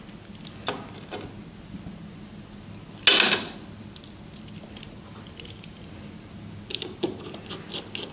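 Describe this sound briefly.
Small metal clicks and ticks of a precision screwdriver working the screws and metal cover plate inside an opened iPhone 6.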